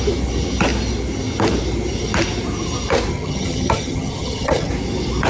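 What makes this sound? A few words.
knocking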